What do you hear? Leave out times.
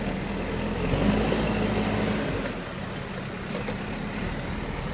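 A JCB backhoe loader's diesel engine runs throughout as the machine drives and works its front loader bucket. The revs rise and fall several times.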